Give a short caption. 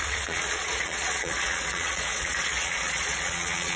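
Marinated chicken pieces frying in olive oil in a nonstick pan, a steady sizzle, with a few light clicks of a spatula turning the pieces.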